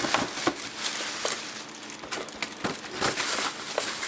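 Plastic bags crinkling and rustling, with irregular knocks and clicks, as hands handle bagged car parts and a hose in a plastic crate.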